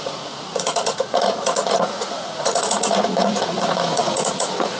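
Quick runs of small, sharp clicks in two bursts, like rapid tapping, with a faint ringing under some of them.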